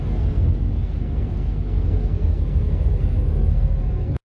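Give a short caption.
Steady engine drone and road rumble inside a moving city bus.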